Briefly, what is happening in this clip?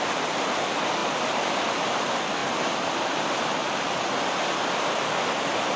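Steady rush of white water pouring over a river weir and churning in the stopper wave below it.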